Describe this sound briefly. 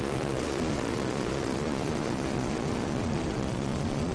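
Wind rushing past an onboard camera housing on a high-power rocket climbing at speed.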